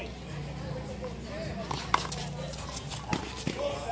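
Indistinct voices of people talking in the background over a steady low outdoor rumble, with a few sharp smacks, the loudest about two seconds in and two more near the end.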